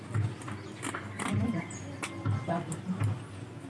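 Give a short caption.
Scattered soft clicks, snips and scrapes as small fish are cut open and cleaned by hand with scissors.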